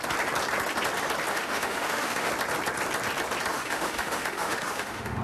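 An audience applauding, many hands clapping steadily. Near the end it cuts off and gives way to a low steady rumble.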